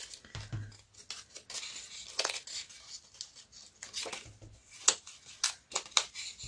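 Foam-tipped ink dauber rubbed and dabbed along the edge of a sheet of decorative paper, inking its cut edges: faint, irregular scratchy strokes with a few soft thuds as the paper is handled.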